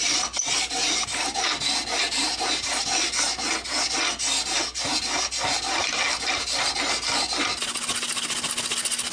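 Stanley No. 8 plane blade, held in a roller honing guide, scraping back and forth on a soaked water stone in quick, repeated strokes. The blade is being ground down deeply to take out a large number of nicks in the edge.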